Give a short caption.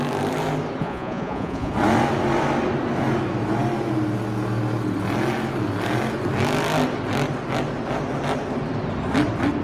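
A motor vehicle's engine revving up and down over and over, with repeated sharp knocks.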